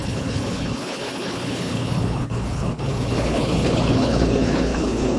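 A motor vehicle's engine running with a steady low rumble, growing louder for a couple of seconds around the middle as if a vehicle is passing.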